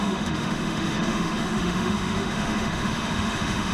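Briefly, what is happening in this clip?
2015 BMW X5's petrol engine pulling hard at high revs under full acceleration, heard from inside the cabin with heavy road and wind noise.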